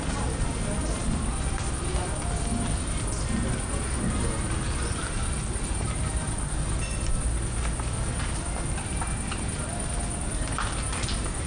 Poznan, Jana III Sobieskiego housing estate - in front of pizza place
recorded in front of pizza place. staff taking phone orders and serving customers. TV on. damp evening, rain drops falling from trees.
14 July, 21:44